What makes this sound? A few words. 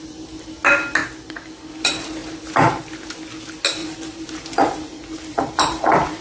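hand mixing batter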